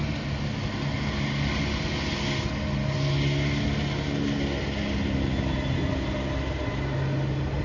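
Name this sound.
swather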